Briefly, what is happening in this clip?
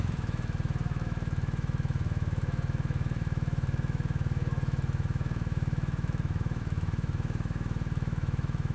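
BMW R 1250 RT's 1254 cc boxer twin starting and settling straight into a steady idle, with a brief surge in level just after it catches.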